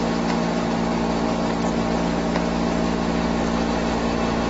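Steady low electrical hum with a faint hiss, with a few faint clicks over it.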